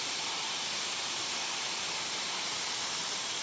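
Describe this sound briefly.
Loud, steady hiss of steam escaping from the open cylinder drain cocks of standing steam locomotives, GWR 0-6-2T 5619 and BR Standard Class 4 2-6-0 76084, with no exhaust beats.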